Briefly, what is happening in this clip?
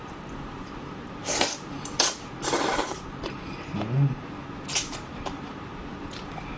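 Slurping cold yeolmu naengmyeon noodles and broth.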